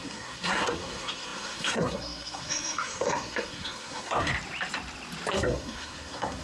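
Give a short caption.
Small waves lapping and slapping against the hull of an aluminium dinghy, a run of irregular knocks, some louder than others.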